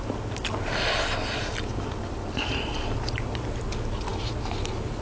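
Close-miked eating sounds: a leaf-wrapped bite of silkworm-pupa salad with green mango being put in the mouth and chewed, with two short soft rustles and scattered small clicks.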